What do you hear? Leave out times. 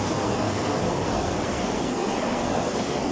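Steady, even hiss of factory floor noise around an automatic MIG butt-welding line for container panels, the welding arc running on the panel seam.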